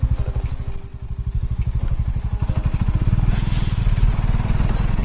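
Motorcycle engine running steadily while the bike is ridden, its rapid, even exhaust pulses dominating.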